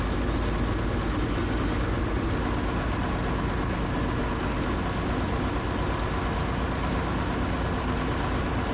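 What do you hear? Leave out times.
JCB Fastrac tractor engine running steadily. Its note changes abruptly a few times.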